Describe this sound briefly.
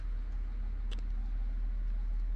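Siemens Desiro Classic (DB class 642) diesel multiple unit's engines running steadily at the platform, a constant low drone with a steady hum.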